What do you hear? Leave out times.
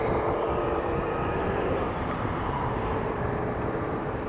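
Steady rushing of wind on an action-camera microphone and rolling road noise while cycling.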